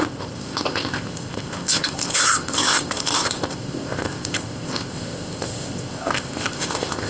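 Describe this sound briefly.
Close-up crunching and chewing of soft, fresh-blended ice pressed into small chunks. The bites come in clusters of crisp crackles, with quieter pauses between mouthfuls.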